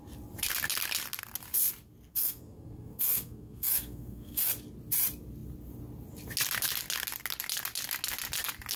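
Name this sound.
spray can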